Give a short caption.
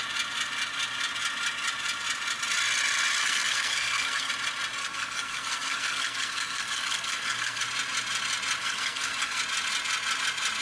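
Alco RS3 diesel engine sound from an ESU LokSound Micro decoder, played through the N-scale model's tiny 8 x 12 mm speaker, running steadily as the locomotive moves.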